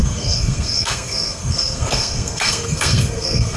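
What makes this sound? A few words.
cricket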